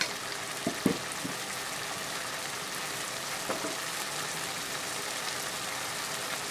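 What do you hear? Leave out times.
Chopped chili, shallot and tomato paste frying in oil in a wok, a steady sizzle and bubble as it is stirred with a spatula.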